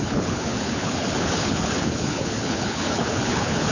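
Storm wind and heavy sea: a steady rush of wind and breaking, spray-blown waves, with wind buffeting the microphone.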